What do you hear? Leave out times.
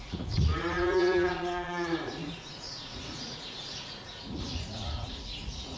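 A cow moos.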